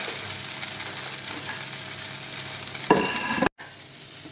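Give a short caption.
Omelette egg frying in a non-stick pan.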